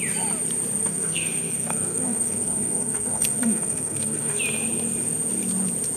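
Steady high-pitched drone of insects, with a short falling call repeated about five times at irregular one-to-two-second gaps.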